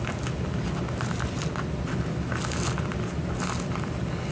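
Vinyl-covered plastic cookie wrapper crinkling and crackling in scattered sharp clicks as it is handled and peeled up from the fabric ironing board cover it has stuck to, over a steady low hum.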